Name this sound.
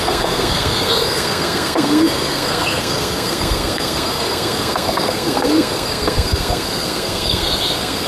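insect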